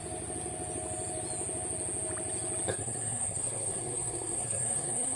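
A small engine running steadily in the background, with a steady high hiss over it and a single sharp click a little past two and a half seconds in.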